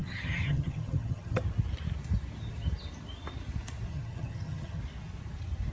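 Outdoor garden ambience: a steady low rumble with a few sharp clicks and several faint, short bird chirps.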